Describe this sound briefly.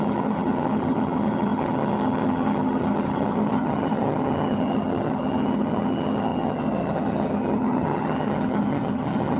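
Steady jet engine and airflow noise heard inside an F-16 fighter's cockpit, with a high whine that slowly wavers up and down in pitch.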